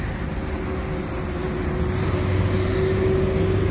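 Vehicle engine running steadily, a constant hum with one held tone, growing a little louder about two and a half seconds in.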